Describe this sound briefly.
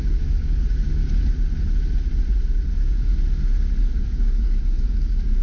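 A vehicle engine running as it drives slowly along a gravel track, heard from inside the cab.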